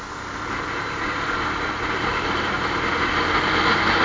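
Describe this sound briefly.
Bajaj Pulsar 150's single-cylinder engine running under way, with wind and road noise.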